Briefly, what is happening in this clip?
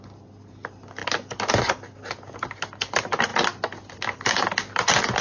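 Hands handling drink cartons and packaging on a tabletop: clicks and light scrapes, two sharp knocks as cartons are set down.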